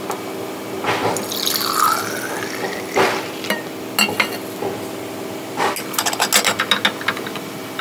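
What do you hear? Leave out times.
Juice being poured into a glass jar mug.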